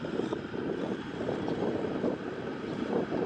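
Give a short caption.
Kubota M6040SU tractor's diesel engine running steadily under load as it pulls a rotary tiller through dry soil.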